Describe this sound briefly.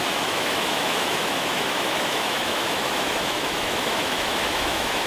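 Steady rush of water from a small mountain trout stream.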